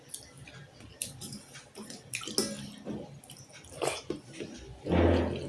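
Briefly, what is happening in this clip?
Fingers mixing rice into thin fish curry on a steel plate, with wet squelching, small clicks and chewing of mouthfuls.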